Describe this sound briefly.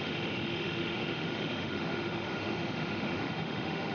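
Steady drone of jet engines and rushing air inside the cabin of a Boeing 777-300ER on final approach, with several steady whining tones running through it. The engines are GE90-115Bs.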